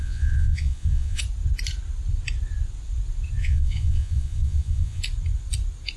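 A scattered series of small, sharp metallic clicks and taps as a wire lamp harp is squeezed and fitted back into its saddle on a brass lamp socket, over a steady low rumble.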